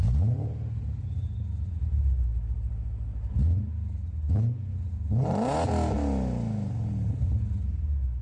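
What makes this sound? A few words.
car engine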